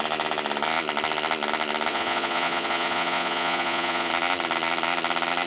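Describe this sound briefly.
AMCO 3.5cc model diesel engine running fast, turning a 10×6 propeller.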